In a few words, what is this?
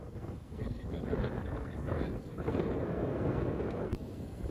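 wind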